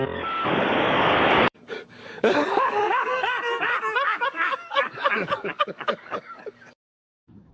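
Dial-up modem handshake: a burst of screeching static that cuts off suddenly, then a man laughing loudly for several seconds.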